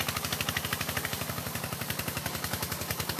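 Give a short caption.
Single-cylinder diesel engine of a two-wheel tractor hauling a heavily loaded trailer uphill, chugging with a fast, even beat under load.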